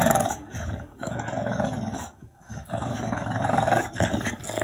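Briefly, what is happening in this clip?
Dogs growling in play during a tug-of-war over a rope toy.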